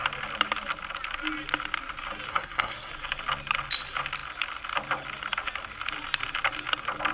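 Outdoor football match ambience: faint voices on the pitch and scattered sharp clicks and knocks, with a brief high whistle chirp about three and a half seconds in.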